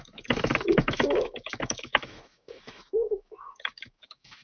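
Fast typing on a computer keyboard, key clicks coming thick over the first two and a half seconds, then sparser. A short low hum of a voice comes about three seconds in.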